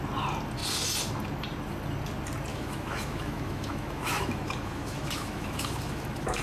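Wet smacking and sucking sounds of biting and chewing a sticky braised pig's trotter, a few short bursts with the two strongest near the end, over a steady low hum.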